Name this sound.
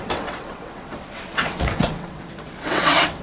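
file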